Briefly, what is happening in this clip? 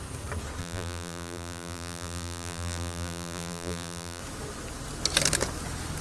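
Open safari vehicle's engine running slowly as it crawls along a dirt track.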